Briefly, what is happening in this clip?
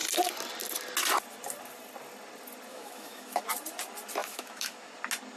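Plastic food packaging, a film-sealed plastic tray, crinkling and tearing as it is opened.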